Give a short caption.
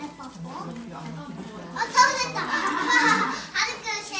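Background voices, children's among them, talking and calling out in a room.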